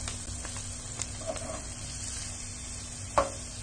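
Hot oil sizzling faintly around a flower-shaped donut deep-frying in a small pan, with a few small ticks and one sharp click of the metal tongs about three and a half seconds in, as the donut is taken out.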